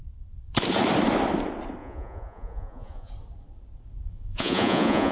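Two shots from an M1 Garand rifle firing .30-06 M2 armor-piercing ammunition, about four seconds apart; each is a sharp report that trails off over about a second.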